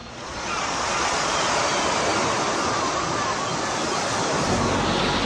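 Ocean surf washing on a beach, a steady rushing wash that starts suddenly just after the beginning; a low steady drone comes in under it about four and a half seconds in.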